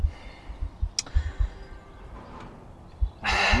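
Low, irregular rumble on the microphone with a single sharp click about a second in, then a loud breathy exhale near the end, just before speech.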